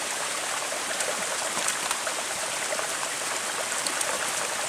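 Small mountain brook trickling over a low log check dam and among stones: a steady rush of running water.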